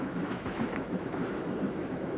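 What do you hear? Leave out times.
A steam train pulling away.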